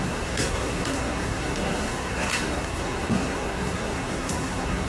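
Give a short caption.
Scattered light clicks and taps of a plastic handheld cable tester and cable connectors being handled.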